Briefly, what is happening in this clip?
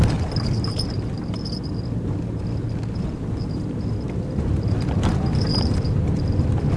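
Nissan NV200 van's engine and road noise heard inside the cabin while driving, a steady low hum.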